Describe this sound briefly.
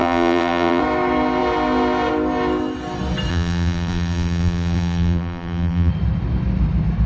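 Freight train locomotive horn sounding a chord in blasts.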